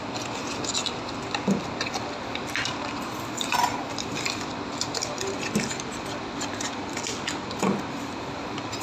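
A plastic bag crinkling and crackling as it is handled, in irregular sharp clicks and rustles, the sharpest about a third of the way in.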